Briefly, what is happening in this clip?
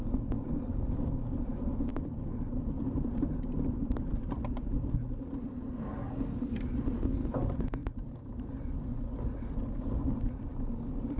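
Steady low rumble of wind on the microphone and tyres running over rough grass on a cyclocross bike, with scattered rattles and clicks from the bike over bumps.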